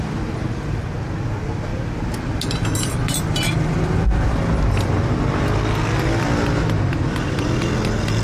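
A steady engine-like rumble runs throughout. About two and a half to three and a half seconds in come a few light metallic clicks, then a single heavy thump: hot steel in tongs being set down on an anvil.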